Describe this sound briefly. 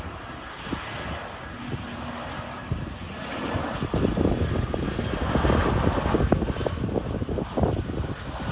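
Jet engines of an easyJet Airbus A320-family airliner landing: a low rumble with a high engine whine that slowly falls in pitch, growing louder as the jet comes in and touches down.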